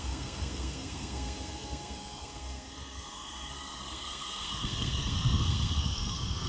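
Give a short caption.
Steady hiss of the Radonett A1UV radon aerator's airflow.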